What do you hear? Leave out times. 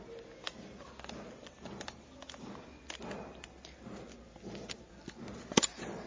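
Close-up crackling and clicking from the earphone cable and its inline microphone being handled at the lips.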